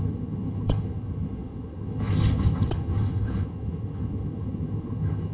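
Three sharp single clicks, about two and three seconds apart, over a faint low hum, with a soft hiss lasting about a second and a half around the second click.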